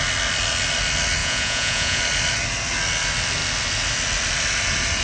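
Electric hair clippers running steadily as they shave a man's head.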